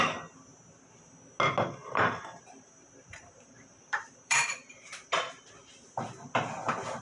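Ceramic dish clinking and knocking as a large plate is set down on a stone countertop: a series of sharp knocks, the loudest at the very start. Near the end a utensil scrapes and taps in a frying pan as eggs are stirred.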